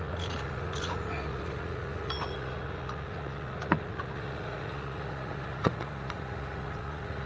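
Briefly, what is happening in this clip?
Ratchet and 15 mm socket working alternator mounting bolts loose.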